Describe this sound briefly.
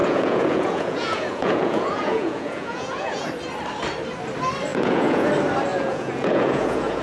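Aerial fireworks shells bursting overhead.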